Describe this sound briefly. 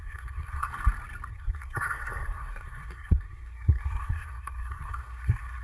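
Muffled underwater sound of a swimming pool heard through an action camera's waterproof housing.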